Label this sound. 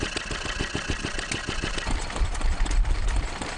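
stationary engine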